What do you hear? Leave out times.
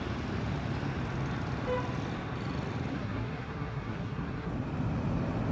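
Dense city road traffic: motorcycles, buses and cars running together, with a few short horn toots.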